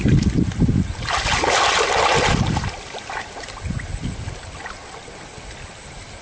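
Shallow pond water sloshing and splashing as someone wades and works a bamboo plunge-basket fish trap, with a louder splash lasting about a second from about a second in; after that it dies down to faint trickles.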